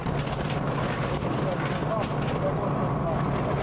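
Steady outdoor job-site noise with a low rumble, with faint voices calling in the background.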